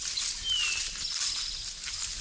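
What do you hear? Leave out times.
Footsteps brushing through wet grass.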